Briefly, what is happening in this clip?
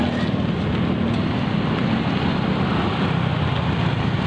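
A motor engine running steadily and loudly.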